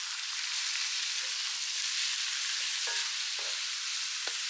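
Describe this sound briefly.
Frog meat sizzling as it fries in a metal wok, with a wooden spatula scraping and knocking against the pan as it is stirred.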